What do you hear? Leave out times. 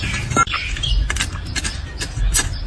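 Short clicks and scrapes of hand work in a plastic basin of potting soil.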